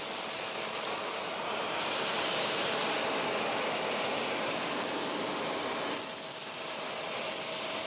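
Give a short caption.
Shark vacuum cleaner running with its hose nozzle sucking up fine dust and wood shavings from carpet: a steady motor whine over a rushing air noise that rises and falls slightly as the nozzle works the pile.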